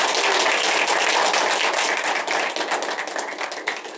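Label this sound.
applause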